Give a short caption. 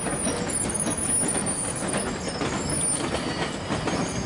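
GO Transit bi-level passenger coaches rolling past over the station tracks and switches: steel wheels running on rail, with a faint, high, wavering wheel squeal.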